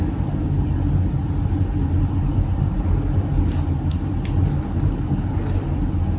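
Steady low rumble of background noise. From about three seconds in come light, scattered clicks of glass beads and metal chain being handled.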